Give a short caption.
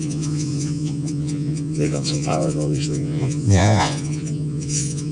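A boat motor running steadily, a constant hum, while a fish is played off the boat.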